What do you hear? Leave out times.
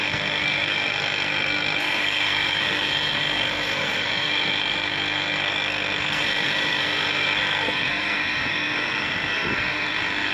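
Copeland hermetic refrigeration compressor running steadily: a continuous hum with a steady high-pitched whine, at an even level.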